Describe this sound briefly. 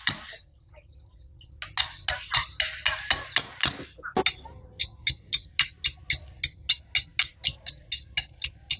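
Machete blade chopping and shaving bark off green sticks.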